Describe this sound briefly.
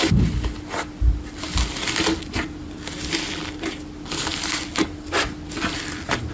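Slime being stretched, kneaded and pressed by hand, making irregular crackling and popping clicks.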